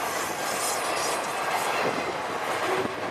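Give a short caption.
Union Pacific intermodal freight train rolling past, its cars carrying truck trailers: a steady rumble of steel wheels on rail with scattered clicks.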